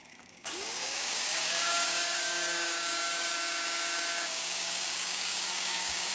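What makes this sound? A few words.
angle grinder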